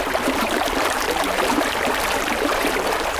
Sounds of rural area - river 1
| - Description - |
Water flowing down a small river
water, stream, flow, creek, river, brook, liquid, relaxing